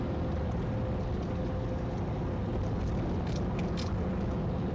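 Steady low rumble of a truck cab moving at highway speed, engine and road noise, with a faint steady hum. A few light clicks come about three and a half to four seconds in.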